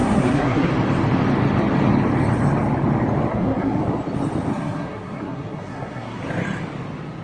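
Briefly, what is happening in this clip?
Ducati motorcycle engines running as a group of bikes pulls away, with the rider's own motorcycle engine running underneath.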